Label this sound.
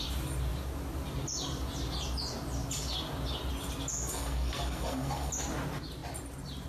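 bird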